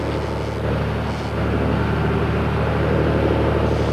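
Fishing boat's engine running steadily at trolling speed, about 7 to 8 knots: a constant low drone.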